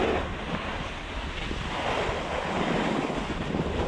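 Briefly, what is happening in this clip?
Wind rushing over the microphone and a snowscoot's boards hissing over groomed snow during a downhill run.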